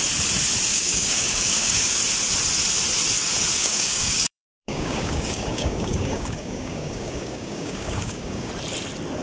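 Steady rushing outdoor noise of wind and sea. After about four and a half seconds it cuts to a quieter stretch of the same kind of noise.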